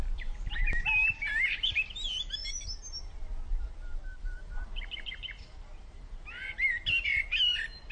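Songbird singing, with two bursts of fast, warbling twittering about half a second in and again about six and a half seconds in. Between them come a short steady whistle and a quick run of repeated short notes.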